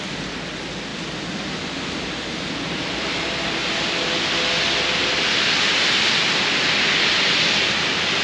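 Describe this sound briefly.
Heavy tropical rain pouring down in a steady, dense hiss.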